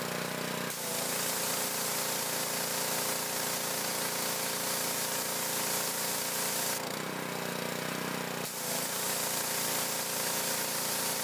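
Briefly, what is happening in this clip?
Pull start of the Honda GCV160 single-cylinder engine on a Homelite 2700 psi pressure washer: a few short clicks.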